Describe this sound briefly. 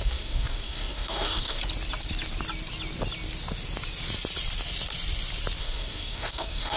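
Insects chirring in a steady, high, pulsing drone over a low rumble, with scattered small clicks and pops from the open wood fire and the simmering pot.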